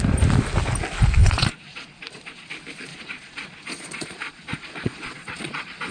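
Close, heavy panting with rumbling wind on the microphone, cutting off abruptly about one and a half seconds in; then faint, scattered crunching footsteps on dry grass and rock as hikers and a dog walk up.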